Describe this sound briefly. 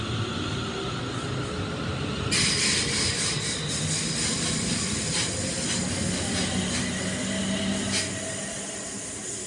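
London Northwestern Class 350 Desiro electric multiple unit moving through the platform, its traction motors whining steadily.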